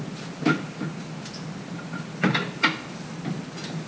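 A handful of short knocks and taps on the steel frame of a Brunswick A2 pinsetter as a mechanic moves about on it, two of them close together about two and a half seconds in, over a low steady hum.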